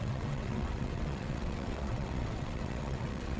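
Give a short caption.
Diamond DA40's piston engine and propeller running steadily at low taxiing power, heard from inside the cockpit as a constant low drone.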